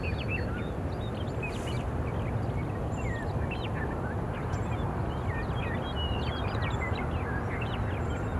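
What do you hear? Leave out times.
Many small birds chirping and calling over a steady background of outdoor noise.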